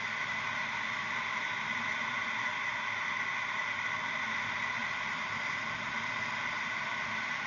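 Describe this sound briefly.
Twin turboprop engines of an E-2 Hawkeye running on the carrier deck, a steady multi-tone propeller drone.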